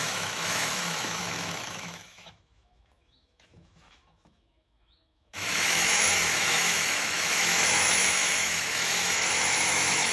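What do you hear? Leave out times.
Corded jigsaw cutting along a wooden plank.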